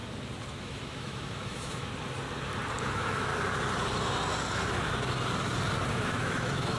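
Steady noise of a passing motor vehicle: a low hum under a hiss that grows louder from about two seconds in and stays up.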